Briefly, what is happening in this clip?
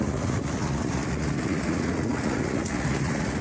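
Diesel engine of a horizontal directional drilling rig running steadily, with wind rushing on the microphone.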